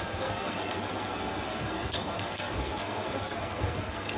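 Eating sounds: a few sharp, wet clicks and smacks from chewing and from fingers picking at chicken feet in curry, over steady background noise.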